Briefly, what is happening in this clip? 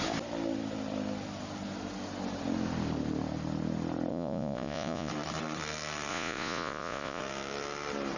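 Motorcycle engines revving up and down as the bikes ride through deep floodwater.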